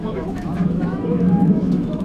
L'Aigle, France - Marché de l'Aigle
Ambiance du marché de l'Aigle avec cloches de l'église. Enregistré avec un Zoom H6 et une paire de Neumann KM140
11 February 2014, 10:59